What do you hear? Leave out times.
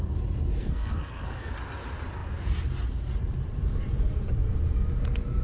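A car driving, heard from inside the cabin: a steady low rumble of engine and road noise, with a faint tone slowly rising and falling.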